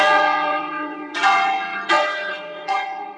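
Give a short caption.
Church bells ringing: about nine strikes at uneven intervals, each ringing on and overlapping the next.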